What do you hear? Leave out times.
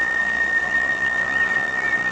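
Film score.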